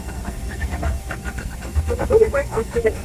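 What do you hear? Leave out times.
A dog panting in quick, rhythmic breaths, with faint indistinct voices, over a steady low rumble.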